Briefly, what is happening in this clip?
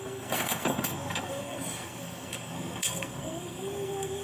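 Kitchen handling sounds at a wok of corned beef and egg on a gas stove.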